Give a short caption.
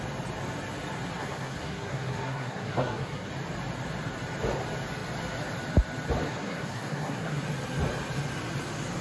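Electric walk-behind floor scrubber-dryer running as it is pushed over a tiled floor, with a steady motor hum and scrubbing noise.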